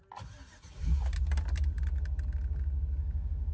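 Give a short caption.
Keys clink in the ignition of a 2002 GMC Savana 3500 cargo van.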